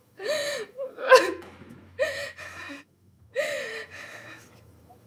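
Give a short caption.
A person gasping in short, breathy, high-voiced gasps, five or six of them.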